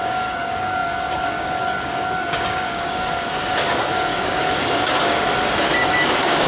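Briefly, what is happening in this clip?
A Meitetsu Seto Line red electric train comes round the curve and passes close by.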